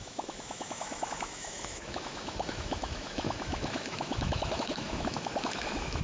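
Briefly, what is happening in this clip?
Small waves lapping and gurgling against the side of a boat, a fine crackle of water sounds, with a few low rumbles of wind on the microphone.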